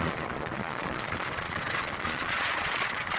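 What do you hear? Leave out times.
Wind buffeting the microphone over the road and engine noise of an open-backed jeep driving along, swelling louder in gusts a few times.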